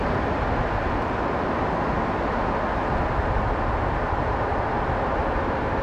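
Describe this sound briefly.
Steady road noise from a car driving on asphalt, heard through a GoPro mounted low on the outside of the car: tyre rumble and wind noise on the microphone.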